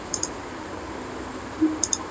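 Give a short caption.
Computer mouse clicking.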